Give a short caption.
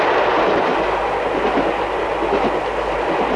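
Passenger train running, heard from inside the carriage.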